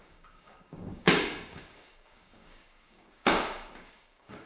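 Hand staple gun firing twice, about two seconds apart, driving staples through a hardboard sheet into the timber floorboards beneath; each shot is a sharp snap that dies away over about half a second.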